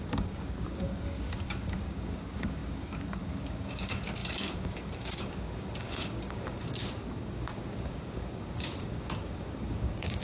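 Chinchillas moving about a wire cage: faint, scattered crisp clicks and rustles, sparse at first and more frequent from about three and a half seconds in.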